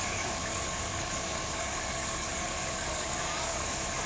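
Diesel forklift engines running steadily: a continuous low rumble with a faint steady whine above it.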